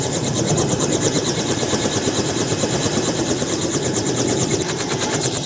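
Robinson R66 turbine helicopter running on the ground, its rotor beating in a fast, steady chop over the whine of the engine.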